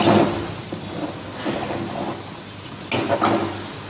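Allen key clicking in the heads of steel socket-head cap screws as the bolts on a flowmeter's cap are run down to the seat by hand, without tension. A few short metallic ticks: a cluster at the start, two about three seconds in and more just before the end.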